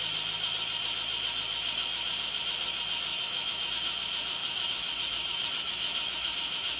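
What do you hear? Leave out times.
Starter cranking the 1949 Corbitt T-22's gasoline engine, which does not catch.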